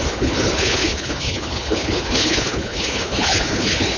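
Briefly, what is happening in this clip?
Loaded freight train's gondola wagons rolling past close by, a steady rumble with steel wheels clattering irregularly over the rail joints.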